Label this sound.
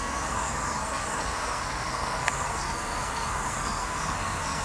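bird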